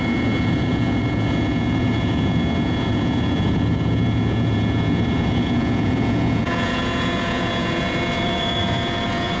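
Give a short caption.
Military Mil Mi-17 transport helicopter in flight, its turbine engines and rotor making a loud, steady drone with several steady whining tones over it, heard from on board. The sound shifts abruptly a few times where shots are joined.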